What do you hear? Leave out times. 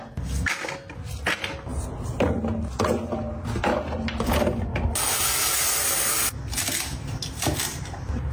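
Chinese cleaver chopping on a wooden cutting board: many sharp knocks of the blade on the wood at uneven spacing.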